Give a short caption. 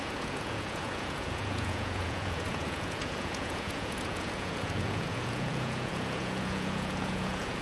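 Heavy rain falling steadily on an umbrella and a wet street.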